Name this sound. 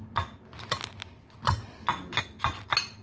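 butter knife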